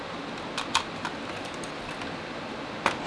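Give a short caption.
A few small plastic clicks and taps over faint room hiss as a handheld trackball mouse is handled and its charging cable's plug is pushed in.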